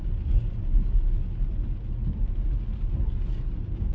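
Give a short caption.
Cabin noise of an MG ZS EV electric car driving on a wet road in heavy rain: a steady low rumble of tyres on wet tarmac under a hiss of rain and spray, with no engine sound.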